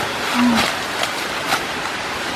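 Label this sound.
leaves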